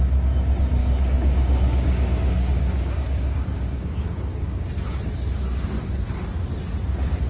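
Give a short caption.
Union Pacific diesel freight train approaching and passing close by.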